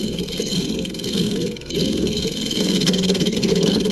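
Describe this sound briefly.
WEN 3421 mini lathe running, with a turning tool cutting the spinning wood blank: a rough, uneven scraping over the machine's hum.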